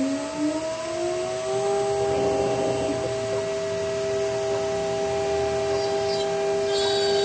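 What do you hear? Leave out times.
CNC router spindle spinning up.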